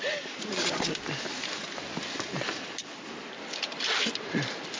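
A climber hauling herself up a rope from a cliff-hanging portaledge: a few sharp clicks from the climbing gear and brief effortful vocal sounds over a steady background hiss.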